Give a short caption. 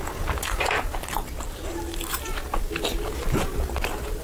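Close-miked eating sounds: a person biting and chewing fried food and saucy chicken pieces, with many small irregular clicks.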